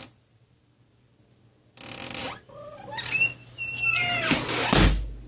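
A wall light switch clicking sharply about four and a half seconds in, the loudest sound here, as the ceiling light goes off. Before it, a high, wavering call with gliding pitch.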